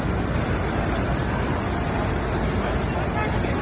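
Steady outdoor noise of a large crowd walking in a street: an even rumble of traffic and movement with indistinct voices and no clear words.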